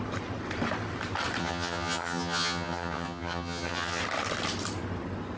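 Cardboard fast-food box and its paper lining being handled and opened: a run of light, crisp crackles and rustles, most of them in the middle seconds.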